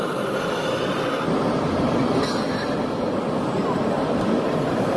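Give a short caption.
Steady mechanical whirring with a faint high whine, from radio-controlled model machines: a model reach stacker and container truck at work.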